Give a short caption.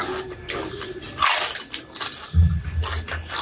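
Close-up eating sounds: chewing and wet smacking as rice and curry are eaten by hand, broken by sharp crunches and clicks now and then as a crisp papad is bitten.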